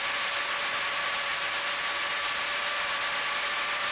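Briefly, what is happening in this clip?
Micro quadcopter's HGLRC 1104 7500kv brushless motors spinning Gemfan 3018 props, heard from the quad's onboard camera.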